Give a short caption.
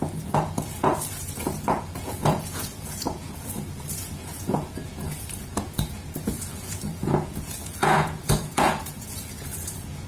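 Hands kneading spring onion dough in a glass mixing bowl on a wooden cutting board: irregular taps and knocks of dough, fingers and bowl.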